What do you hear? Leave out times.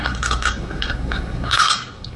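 Close-miked eating: a quick run of small wet clicks and crackles from chewing and picking at shellfish.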